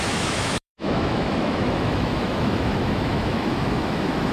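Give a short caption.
Waterfall rushing: a loud, steady roar of falling water.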